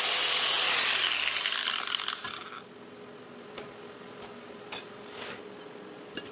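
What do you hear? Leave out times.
Angle grinder with a sanding disc grinding down a weld bead on a cast aluminium bracket.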